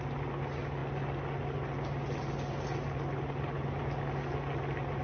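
Steady low hum and an even hiss of kitchen background noise, unchanging throughout.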